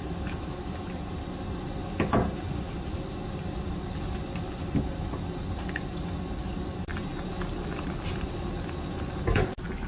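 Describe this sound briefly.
Beef, cabbage and carrot soup bubbling in a pot at a boil.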